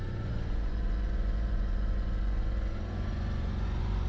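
A 2019 Mercury 9.9 hp four-stroke twin-cylinder outboard kicker motor running steadily at about a third throttle while being broken in, under load pushing a heavy boat at under 2 mph.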